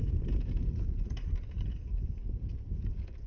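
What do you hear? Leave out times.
Mountain bike riding fast down a dirt trail: a steady rumble of wind on the microphone and tyres on the ground, with sharp knocks and rattles from the bike over bumps.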